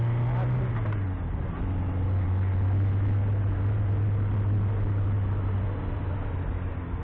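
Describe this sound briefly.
Motorcycle engine running close by at steady revs. Its pitch dips and climbs back several times as it slows and picks up speed, over a steady rush of wind noise.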